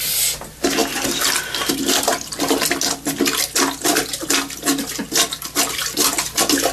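Rubber plunger pumping in a toilet bowl blocked with too much toilet paper: a regular run of wet squelching, sloshing strokes, about two or three a second, after a short hiss at the start.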